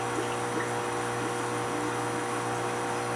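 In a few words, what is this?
aquarium filter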